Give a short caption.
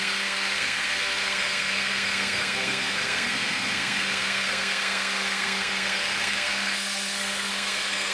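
Vertical band saw running and sawing lengthwise through a log fed on a hydraulic carriage: a steady sawing noise over a constant motor hum.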